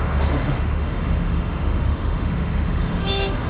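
Street traffic with a steady low rumble. A short, high-pitched tone sounds about three seconds in.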